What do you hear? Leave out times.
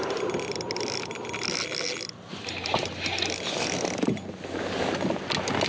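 Spinning reel being cranked to bring in a hooked fish, its gears whirring steadily.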